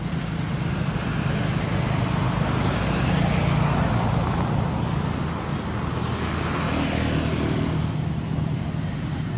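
Motor vehicle noise: a steady low engine hum under a rushing noise that swells and fades twice.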